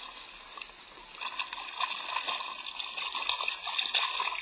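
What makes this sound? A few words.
fishing reel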